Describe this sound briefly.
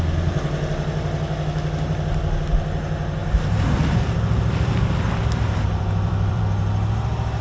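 Range Rover L322's TDV8 diesel engine running at low revs as the car crawls off-road, its note stepping up and down a few times.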